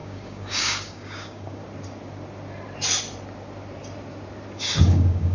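A weightlifter's forceful breaths out, two short hissing exhales a little over two seconds apart as he presses the dumbbells, then a dull low thump near the end.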